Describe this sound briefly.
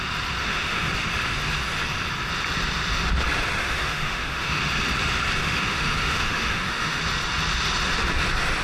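Skis running fast over groomed corduroy snow, giving a steady hiss, with wind buffeting the microphone as a low rumble.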